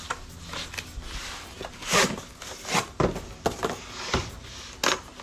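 A hard plastic drill carry case is slid out of its cardboard box and set down on a wooden board: rubbing and scraping, with several knocks and clicks, the last ones near the end as its latches are worked.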